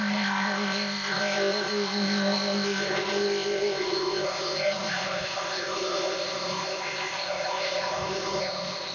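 Random orbital sander running steadily as it sands the face of a willow cricket bat. Near the end it is switched off and its pitch falls as the motor winds down.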